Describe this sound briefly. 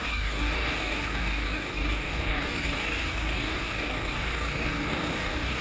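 Go-kart engine running under racing load, heard from the kart itself, its pitch rising and falling with the throttle through the corners over a strong low rumble.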